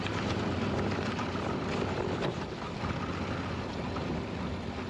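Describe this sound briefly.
Yamaha Ténéré 700's parallel-twin engine running steadily as the bike rides a rough gravel track, with wind on the microphone.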